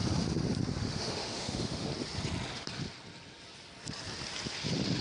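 Wind buffeting the microphone in irregular gusts over a steady hiss of sea waves. The gusts ease off about two and a half seconds in, then pick up again.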